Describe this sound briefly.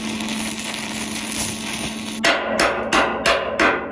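Stick (rod) arc welding on galvanised steel.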